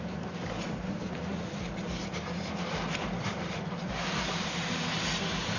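Cardboard rubbing and scraping as a boxed RC boat is opened by hand. About four seconds in, a louder steady scraping hiss comes in as the styrofoam packing tray slides out against the cardboard box.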